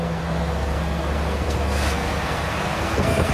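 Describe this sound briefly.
Steady engine drone and road noise heard from inside a moving Volkswagen Kombi van in highway traffic.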